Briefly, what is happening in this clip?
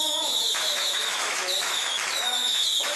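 A ground fountain firework spraying sparks with a loud, high whistle that starts suddenly and keeps going in long stretches with short breaks, each stretch sliding slightly down in pitch. Firecracker crackle runs underneath.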